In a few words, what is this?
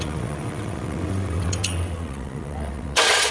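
hand tools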